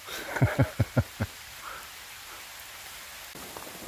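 Steady rain falling. About a second in there is a quick run of five short, loud sounds.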